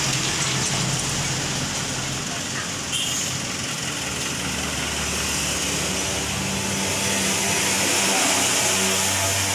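A motor engine running steadily, its low hum shifting in pitch a few times, with indistinct voices in the background.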